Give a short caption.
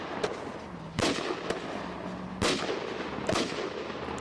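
Firecracker celebration roll going off.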